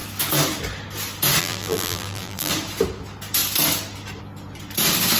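Thick raw onion slices being picked up off a plastic chopping board and dropped one by one into a foil-lined roasting tray: about seven light knocks, unevenly spaced.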